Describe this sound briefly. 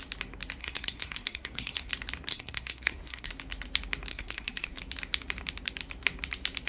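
Fast, continuous typing on a QK65 65% mechanical keyboard with lubed KTT Kang White V3 linear switches and no case foam: a dense stream of keystroke clacks.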